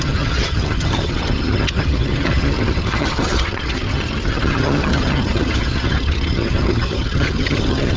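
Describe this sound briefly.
Mountain bike being ridden on a dirt trail: steady tyre and trail noise with scattered sharp clicks and knocks from the bike over bumps.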